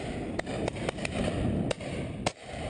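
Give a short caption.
Shotguns firing on a driven pheasant shoot: a dozen or so sharp cracks, scattered irregularly, from other guns along the line, over a steady low rumble of wind on the microphone.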